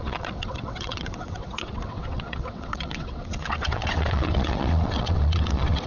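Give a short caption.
Small irregular clicks and taps of a plastic UeeVii wireless bridge unit and its clamp being handled and fastened onto a pole mount.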